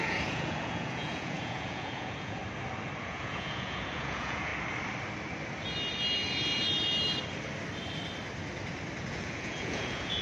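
Steady city road traffic: engines and tyres of cars and motorbikes passing below. A high-pitched vehicle horn sounds for about a second and a half past the middle, and another horn holds a long steady note near the end.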